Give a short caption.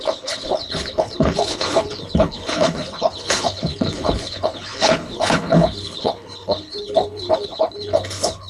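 A knife slicing through a raw cabbage head in short, sharp cuts, over a hen clucking repeatedly and her newly hatched chicks cheeping in a high, wavering chorus.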